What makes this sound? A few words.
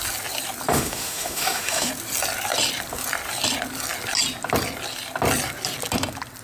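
spoon stirring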